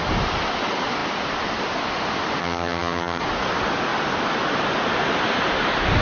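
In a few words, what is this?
ocean surf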